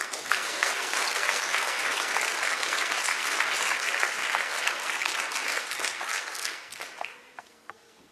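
Audience applauding in a large hall: a few claps, full applause from about half a second in, then it fades to scattered claps near the end.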